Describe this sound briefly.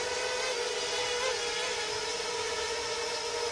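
Parrot Bebop 2 quadcopter hovering: a steady propeller whine over a hiss of rushing air, its pitch wavering only slightly as the drone holds position.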